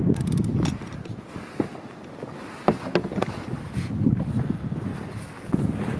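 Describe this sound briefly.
Wind buffeting the microphone and water moving around a small boat on open sea.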